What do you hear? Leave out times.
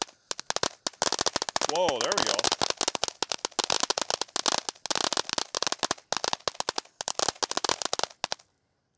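Consumer firework fountain spraying sparks with a crackle effect.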